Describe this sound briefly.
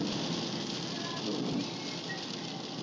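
Heavy rain hitting a car's roof and windscreen, heard from inside the car.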